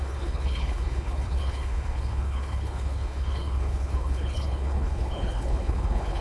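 A Siemens Desiro MQ diesel multiple unit approaching from a distance, heard as a steady low rumble. Faint short high chirps repeat about once a second over it.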